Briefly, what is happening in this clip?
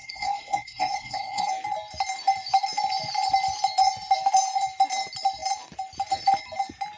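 Bells on walking horses ringing continuously, a steady metallic ring with many irregular clanks as the animals step along.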